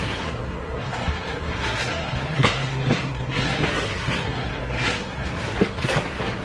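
Black plastic garbage bag rustling and crinkling irregularly as hands dig through its contents.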